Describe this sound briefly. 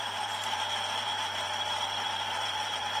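Chuck key working the three-jaw scroll chuck of a Harrison 140 lathe, with a few sharp metallic clicks and scrapes as the jaws are tightened onto the part, over a steady workshop hum.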